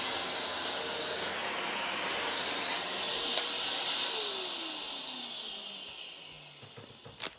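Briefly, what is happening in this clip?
A Hoover Power Max upright carpet cleaner runs steadily while it is pushed back and forth over a rug.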